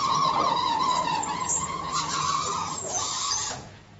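Vertically sliding chalkboard panels being pushed up and down past each other, their runners giving a steady squeal that stops shortly before the end.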